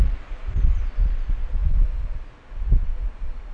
Utrecht, Overste den Oudenlaan, Utrecht, Netherlands - Kanaalweg Tunnel Underneath 17/04/2019 @ 9.52Am
Kanaalweg Tunnel Underneath 17/04/2019 @ 9.52Am. A repaired file, less clipping from the wind. A fine art masters project on spatial interaction. recorded under the tunnel/underpass on kanaalweg on my journey to and from my studio. Recorded just after rush hour.